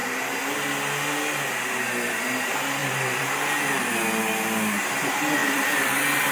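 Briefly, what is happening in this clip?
Dyson upright vacuum cleaner running with its cleaner head on couch upholstery, sucking up dog hair, the pitch of its drone wavering up and down.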